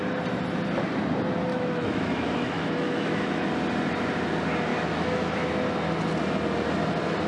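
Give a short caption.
Volvo EC 360 long-front demolition excavator's diesel engine and hydraulics running steadily under load, with a steady whine held throughout, as the long boom works its crusher attachment.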